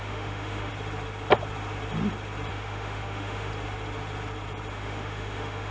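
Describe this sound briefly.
Metal lathe running steadily under a light finishing cut on a muzzle-brake blank with a carbide-insert turning tool, a constant low machine hum.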